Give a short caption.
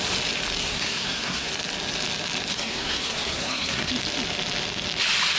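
Green onions and ground meat sizzling steadily on a hot griddle pan over a gas burner.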